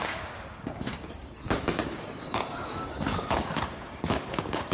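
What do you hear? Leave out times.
Fireworks going off: many bangs and crackling pops.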